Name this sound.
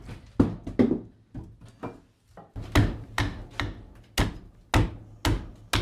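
saw and hatchet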